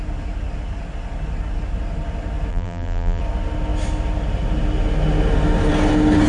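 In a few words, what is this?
freight train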